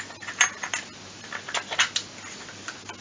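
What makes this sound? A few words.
engine parts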